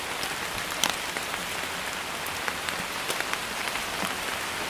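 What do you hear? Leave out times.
Light rain (drizzle) falling steadily: an even hiss with scattered sharp ticks of single drops hitting a surface.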